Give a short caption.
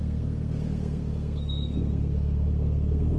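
Nissan Pulsar GTI-R's turbocharged SR20DET four-cylinder engine running as the car rolls slowly in reverse, growing louder as it comes closer.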